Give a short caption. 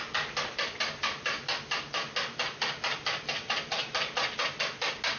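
Hand whisk beating an egg and oil mixture in a glass bowl.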